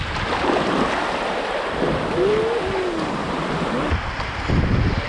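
Fast whitewater river rushing and splashing around a kayak's hull in a high-water rapid, with wind buffeting the microphone. A short wavering cry rises over it about halfway through.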